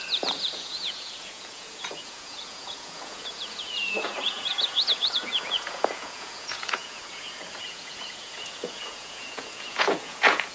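Birds chirping in two short spells of quick sweeping notes, over scattered footsteps. Near the end comes a run of sharper, louder steps from high heels.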